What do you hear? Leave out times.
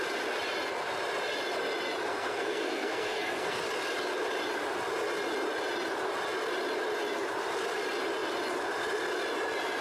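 Passenger coaches of a long train rolling past close by at speed: a loud, steady rush of wheels on rail, with a high steady ringing tone from the running gear.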